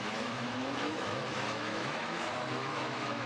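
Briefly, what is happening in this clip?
Several unlimited banger-racing cars' engines running hard together, their revs rising and falling as they lap the oval, with tyres skidding on the track.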